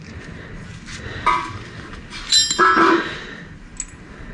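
Small steel brake-booster kit parts (pins, push rods, washers) clinking as they are handled and set down: a few light metallic clinks, with the loudest, ringing one about two and a half seconds in.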